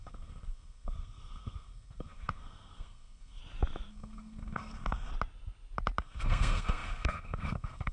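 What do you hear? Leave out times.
Footsteps through long grass beside a rabbit net, with sharp clicks and knocks and short rushes of breathy noise close to the microphone.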